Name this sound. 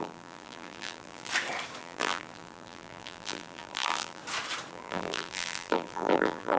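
metal lathe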